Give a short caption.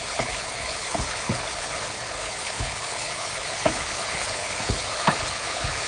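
Minced meat sizzling in a frying pan while a wooden spatula stirs it, with short scrapes and taps of the spatula against the pan.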